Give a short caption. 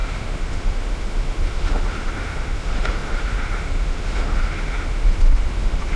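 Canoe being paddled across calm water: repeated paddle strokes swishing and dripping, with a few light knocks, over a steady low rumble.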